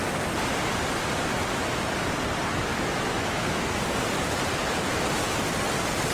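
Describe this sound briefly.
Heavy Pacific Ocean surf breaking and foaming over shoreline rocks.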